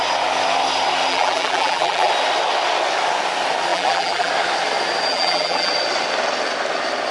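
Large twin-turbine military helicopter of the Super Puma family flying low, its engines and rotors making a loud, steady rushing noise with a faint high turbine whine.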